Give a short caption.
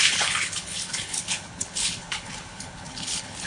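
Aluminium foil crinkling in short, irregular rustles as the ends of a foil-wrapped roll are twisted closed.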